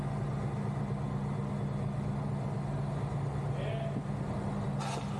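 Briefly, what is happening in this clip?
Heavy truck's diesel engine idling, a steady low hum heard inside the cab.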